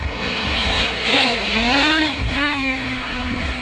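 Quadcopter camera drone flying close by, its propellers whining with a pitch that wavers up and down as it manoeuvres, then holds steady near the end.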